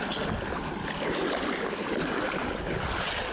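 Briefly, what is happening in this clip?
Wind and lake water lapping against a fishing boat, with wind buffeting the microphone.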